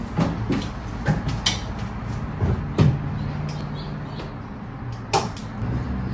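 Scattered knocks and clunks as a Suzuki RM-Z250 dirt bike is shifted around in a pickup truck bed, the sharpest about two and a half seconds in and again at about five and a half, over a low steady hum.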